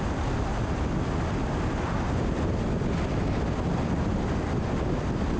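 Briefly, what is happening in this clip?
Steady road and wind noise from a car driving at an even speed, a constant low rush with no breaks or changes.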